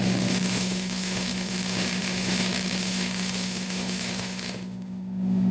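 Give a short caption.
Stick (arc) welding on steel and galvanized pipe.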